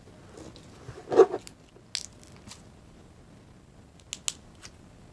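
Gold glitter slime being pulled and squeezed by hand, giving a few scattered sticky clicks and snaps, the loudest about one and a half seconds in.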